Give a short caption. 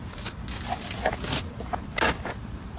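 Handling noise from unpacking a flat-pack shelf kit: packaging and paper rustling and crinkling, with many small clattering knocks of the parts.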